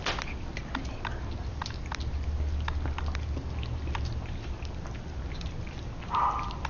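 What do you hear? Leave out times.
A mother cat and her five-week-old weaning kittens eating wet food from a plate: many quick, irregular clicks of lapping and chewing over a low steady hum.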